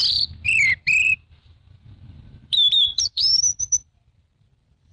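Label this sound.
thrush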